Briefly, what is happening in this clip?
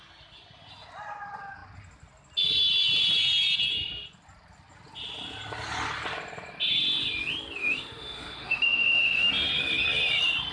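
Motorcycles going by on a road, their engines a low rumble, under loud, shrill, high tones.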